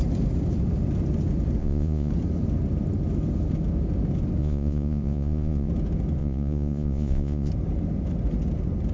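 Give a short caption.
Steady, loud low rumble of an Airbus A320's jet engines and wheels rolling on the runway, heard from inside the passenger cabin.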